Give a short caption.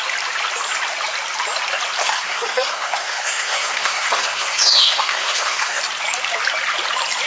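Steady sound of a trickling stream.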